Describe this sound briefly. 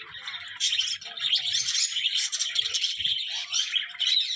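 Flock of budgerigars chattering without a break: many overlapping high chirps, warbles and squawks from several birds at once.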